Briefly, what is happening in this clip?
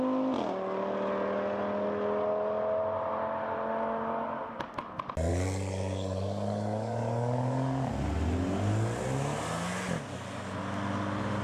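Car engines revving and accelerating, loud, with the pitch climbing and dropping again and again.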